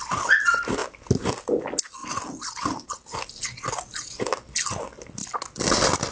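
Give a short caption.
Crunching bites and chewing of a large chunk of packed shaved ice, held close to the mouth: a dense, crisp run of crunches with short pauses between bites.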